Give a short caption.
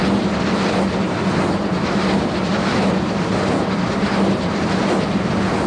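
Wind turbine blades swishing as they rotate.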